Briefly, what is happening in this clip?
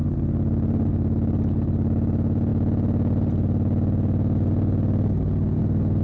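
Triumph Scrambler 1200 XC's 1200 cc parallel-twin engine, heard from on the bike while riding.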